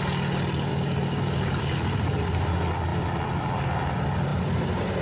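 Sikorsky S-58 piston helicopter in low flight, its engine and main rotor giving a loud, steady drone.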